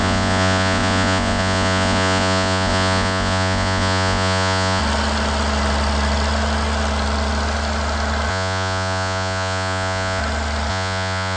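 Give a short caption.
Galion 118B motor grader's engine running at a steady speed as the grader works its blade along a dirt pile, fading steadily as the machine moves away.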